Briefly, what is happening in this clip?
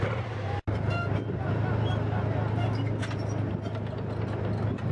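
Heavy military vehicles running, a tank's engine among them, a steady low rumble broken by a few abrupt cuts.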